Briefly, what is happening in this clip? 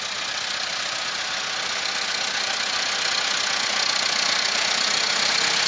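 Massey Ferguson 385 tractor's four-cylinder diesel engine running as it pushes sand with its front blade, growing steadily louder as it comes close.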